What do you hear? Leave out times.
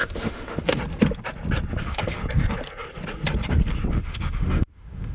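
Chesapeake Bay retrievers panting, with irregular clicks and scuffs as they move about in a pickup truck's cab.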